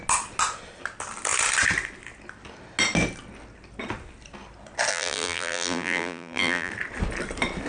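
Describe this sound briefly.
Spoons clinking and scraping against plates and bowls while crisp pani puri (fuchka) shells are cracked and filled, in quick runs of light clicks broken by short pauses.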